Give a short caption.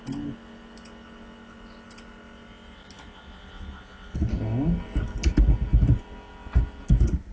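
Typing on a computer keyboard.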